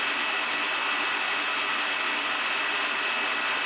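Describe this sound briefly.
Metal lathe running under a steady internal boring cut, a carbide-insert boring bar taking a 0.075 in (1.9 mm) cut inside a tube. The sound is an even hiss with a steady high-pitched whine.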